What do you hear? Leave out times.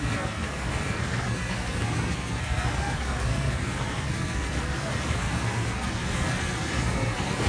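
Goldfist CRG-02 automatic carpet washing machine running: a steady mechanical rumble from its motors and brushes, mixed with the hiss of water spraying over a wet carpet.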